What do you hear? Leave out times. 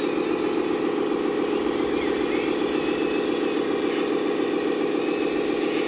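A 1/14-scale RC model machine running, giving a steady, low, pulsing engine-like hum.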